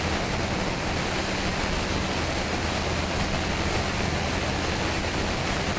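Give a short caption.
Aircraft in flight, heard through a small onboard camera: a steady rush of wind noise with a low engine drone underneath.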